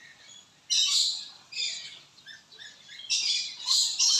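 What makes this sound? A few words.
bird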